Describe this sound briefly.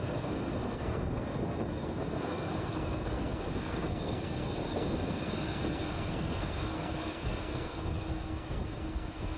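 Airbus A300-600ST Beluga's two General Electric CF6-80C2 turbofan engines running at taxi power as the aircraft rolls past after landing.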